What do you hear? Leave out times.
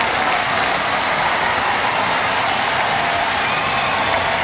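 Large concert-hall audience applauding and cheering in a steady ovation, with a few whistles.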